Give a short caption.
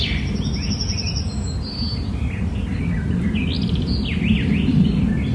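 Outdoor nature ambience: several small birds chirping and calling over a low background rumble.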